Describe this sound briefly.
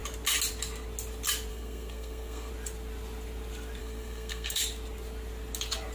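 Scattered sharp clinks and knocks of dishes and utensils, about five of them.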